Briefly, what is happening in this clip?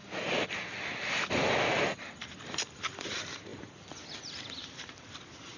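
A bull breathing out hard close to the microphone: a few noisy exhales.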